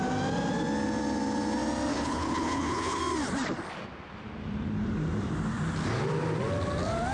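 Brushless motors of an iFlight DC5 five-inch FPV quadcopter whining, heard from the onboard GoPro with air rushing past. About three and a half seconds in the whine falls sharply and the sound drops briefly, then it climbs back up in pitch toward the end.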